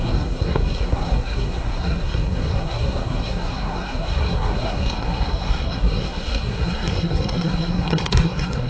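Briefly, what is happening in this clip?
Steady wind and road noise from a moving road bicycle, heard through a handlebar-mounted camera's microphone.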